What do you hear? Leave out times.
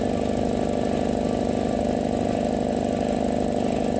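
Belt-driven electric air compressor running steadily, its piston pump charging the tank during a timed pump-up test to measure its airflow.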